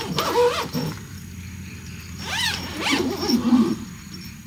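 Fabric mesh insect screen being pulled down and fastened across an open car tailgate, with rustling and handling noise. An animal call that rises and then falls in pitch sounds twice, near the start and about two seconds in.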